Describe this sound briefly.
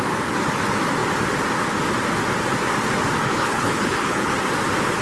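Steady rushing of a mountain creek's flowing water, an even noise that does not change.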